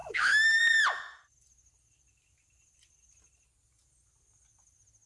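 A child's short, high-pitched squeal: a quick rising cry that jumps to one high held note for under a second, then stops. Crickets buzz faintly throughout.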